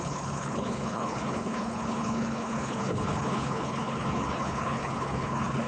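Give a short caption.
Old John Deere 690B excavator's diesel engine running as the machine swings and tracks.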